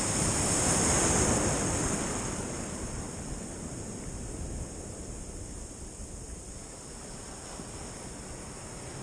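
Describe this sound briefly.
Ocean surf.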